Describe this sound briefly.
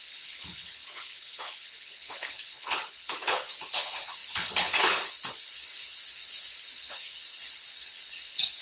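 Cut vegetables sizzling and frying in a hot wok as they are tipped in and stirred.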